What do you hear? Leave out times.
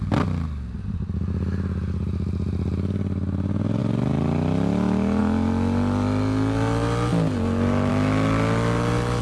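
Yamaha XSR700's parallel-twin engine through a Two Brothers SR1 aftermarket exhaust, heard from the rider's seat.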